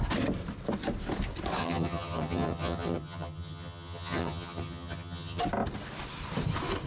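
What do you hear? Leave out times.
Cardboard shipping box being opened and unpacked by hand: cardboard and packing rustling, scraping and tearing.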